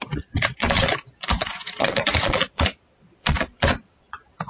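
Typing on a computer keyboard: a quick run of keystrokes that thins out to a few scattered taps near the end.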